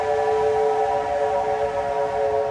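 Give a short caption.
Steam locomotive 3801's whistle blowing one long, steady blast, several notes sounding together as a chord.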